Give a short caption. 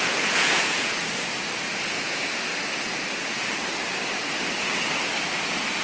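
Ocean surf breaking and washing up a sandy beach.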